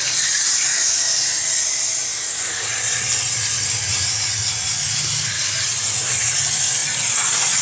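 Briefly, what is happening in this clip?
Garden-hose spray wand jetting water through the fins of an air-conditioner condenser coil.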